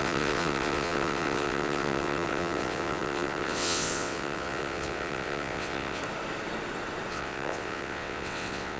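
Pullman Standard R46 subway train pulling away, its running noise slowly fading as it recedes, with a short hiss about three and a half seconds in.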